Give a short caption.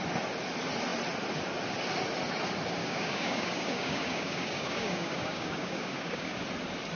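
Steady rushing and sloshing of floodwater as cars drive through a flooded street, their wheels pushing up waves.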